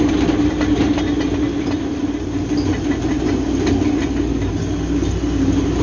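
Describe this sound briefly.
John Deere 450J crawler dozer's diesel engine running steadily under load, with the clanking clatter of its steel tracks, heard close up from the operator's seat in the open cage.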